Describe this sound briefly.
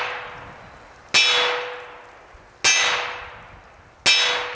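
.22 LR rifle shots striking steel targets.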